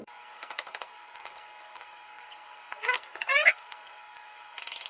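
Wooden spatula pressing and scraping wet wood sorrel leaves against a plastic strainer: scattered light scrapes and taps, a few short rising squeaks about three seconds in, and a quick rattling scrape near the end.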